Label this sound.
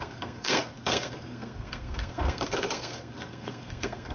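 plastic case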